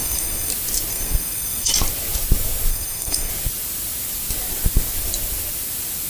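Scattered small clicks and taps, a second or more apart, from handling an iPhone and small repair tools as its battery is swapped.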